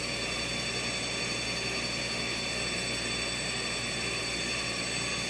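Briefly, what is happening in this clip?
CNC slitting and rewinding machine running, its servo-driven rollers and winding unit making a steady, even drone with several high whining tones over it and a few faint ticks.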